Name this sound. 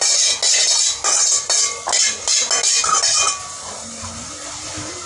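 spoon and pot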